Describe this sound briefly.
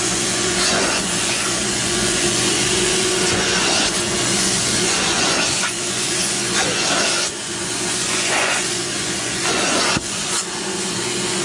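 Aqua Pro Vac carpet extractor running: a steady motor hum under a rushing hiss as its clear upholstery wand sprays and sucks solution from a cloth car seat in slow strokes. The hiss dips briefly a few times between strokes.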